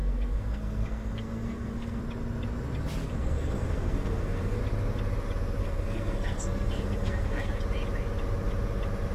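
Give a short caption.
Volvo VNL860 semi-truck's diesel engine running, heard from inside the cab.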